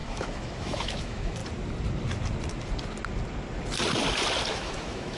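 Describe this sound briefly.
A hooked flathead catfish splashing in shallow water at a rocky bank.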